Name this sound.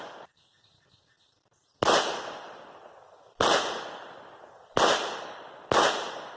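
pistol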